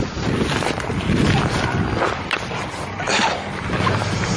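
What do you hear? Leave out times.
Brisk footsteps brushing through rough moorland grass, with wind buffeting the microphone and scattered knocks.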